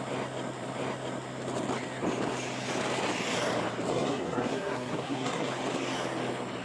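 Motorbike engine running at a steady cruising speed, a constant low hum, with wind noise on the microphone.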